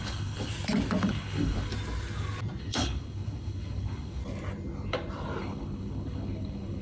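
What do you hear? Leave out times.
A spatula stirring thick oatmeal in a pan and knocking against it.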